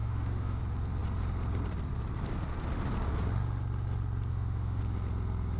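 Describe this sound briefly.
Harley-Davidson Road Glide's V-twin running steadily at freeway cruising speed, under a constant rush of wind, picked up by a microphone on the rider's helmet.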